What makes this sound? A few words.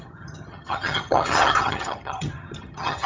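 speech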